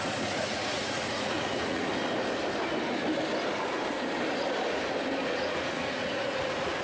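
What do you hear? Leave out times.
Union Pacific manifest freight train's covered hoppers and tank cars rolling past close by: a steady clatter of steel wheels over the rails.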